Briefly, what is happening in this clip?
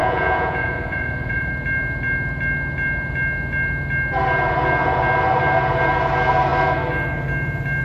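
Diesel freight locomotive horn sounding the grade-crossing signal: two long blasts, one short and a final long one, over the building rumble of the approaching locomotives.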